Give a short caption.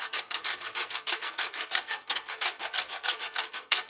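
Hazelnuts being grated by hand on a stainless steel grater over a cake.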